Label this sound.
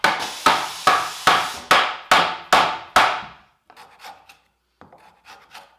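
hand tool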